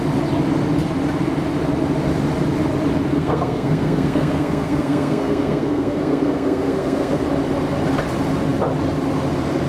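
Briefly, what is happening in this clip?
Class 317 electric multiple unit heard from inside the carriage while running: a steady rumble of wheels and body, with a hum and whine from the traction motors and gearing whose tones shift a little in pitch, and a few faint clicks from the track.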